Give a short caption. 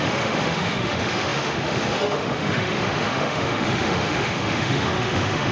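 Container freight train's wagons rolling past at close range: a steady rumble of steel wheels on the rails, with clicks as the wheels cross rail joints.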